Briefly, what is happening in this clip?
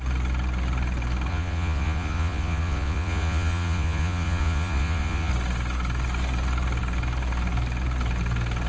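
Boat's outboard motor running steadily at cruising speed through rough water, a continuous engine drone with wind and water noise.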